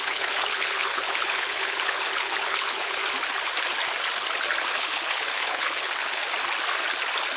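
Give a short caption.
Steady rushing water sound like a flowing stream, unbroken throughout.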